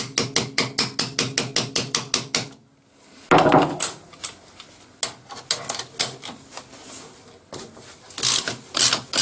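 Socket ratchet clicking rapidly, about six clicks a second, as it backs off the nuts on the axle tube flange of a VW Beetle swing-axle gearbox. It stops about three seconds in and a sharp metal knock follows, then scattered clicks. Fast ratcheting resumes near the end.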